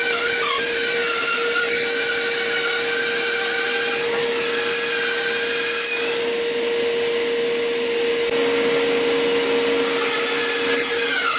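Metabo BAS 261 Precision band saw, with its induction motor, running as its blade resaws a pine 2x4: a steady motor hum under a cutting whine that wavers in pitch as the board is fed. The sound shifts briefly near the end.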